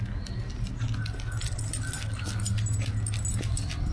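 Small metal pieces jingling lightly in short, irregular ticks as people walk, over a low steady hum.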